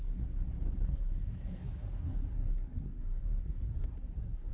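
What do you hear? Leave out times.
Car driving on a town street: a steady low rumble of engine and tyre noise.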